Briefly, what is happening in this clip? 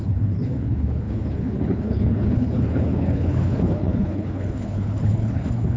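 Tatra T5C5 tram moving along the platform: a steady low hum from the traction equipment over the rumble of the wheels on the rails.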